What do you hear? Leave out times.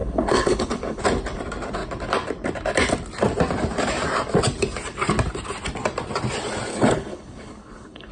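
Plastic shrink-wrap being slit and torn off a cardboard trading-card box, crinkling and tearing with many sharp little crackles.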